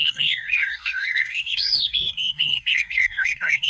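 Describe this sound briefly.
White-rumped shama singing continuously: loud, varied phrases of rapid repeated notes, whistles and fast trills, with short pauses between bursts.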